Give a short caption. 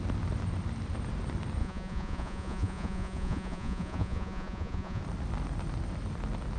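Heavy rain falling steadily, with a low steady rumble underneath.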